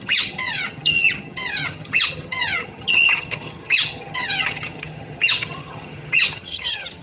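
Caged long-tailed shrike (cendet) calling: a series of short, harsh, downward-sliding notes, roughly two a second, coming faster toward the end.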